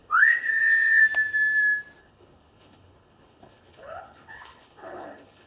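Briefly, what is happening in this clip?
Two long, loud whistled notes on a steady pitch.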